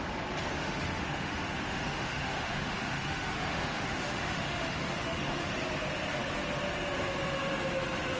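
E655 series Nagomi electric train pulling slowly into the station over a steady rumble of wheels on rail, with its motor whine falling slowly in pitch as the train slows.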